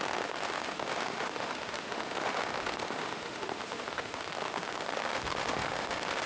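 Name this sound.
rain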